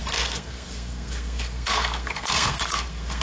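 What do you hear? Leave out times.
Felt-tip markers being handled, their plastic barrels and caps giving a run of light, irregular clicks and taps, under a steady low electrical hum.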